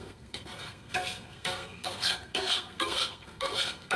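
A spatula scraping and stirring thick fish-innard curry paste around a large metal wok, in repeated strokes about two a second, each with a faint metallic ring. The curry is being reduced down.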